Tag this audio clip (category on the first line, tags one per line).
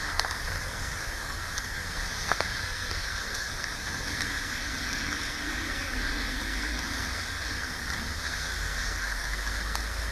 Soundscapes > Nature
sound-installation
Dendrophone
alice-holt-forest
field-recording
phenological-recording
nature
data-to-sound
soundscape
weather-data
raspberry-pi
artistic-intervention
modified-soundscape
natural-soundscape